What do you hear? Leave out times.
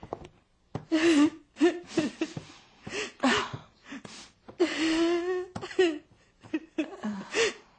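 A woman sobbing: gasping, breathy intakes and broken cries that waver in pitch, coming in uneven fits.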